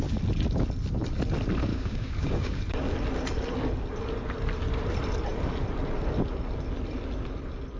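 Mountain bike being ridden over rough dirt: wind rushing on the microphone with the rattle and knocks of the bike over bumps. It fades out near the end.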